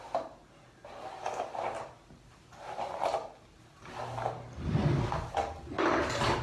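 Hairbrush strokes through hair, about one a second, each a short brushing rustle. The last two strokes are louder, with a sharp knock about five and a half seconds in.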